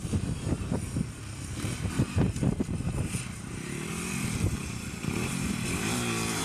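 Small single-cylinder pit bike engine running as it is ridden up close, uneven and rough in the first half, then revving up and down with the pitch rising and falling in the second half.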